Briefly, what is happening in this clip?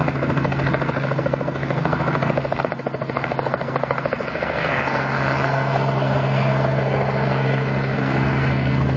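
Robinson R44 helicopter flying at low height: the fast, even beat of its two-blade main rotor over the steady hum of its Lycoming six-cylinder piston engine, loud throughout after rising in the first moment.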